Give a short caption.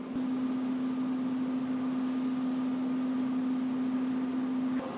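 Indoor workshop room tone.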